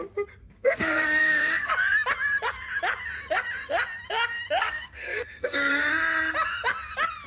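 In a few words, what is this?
laughter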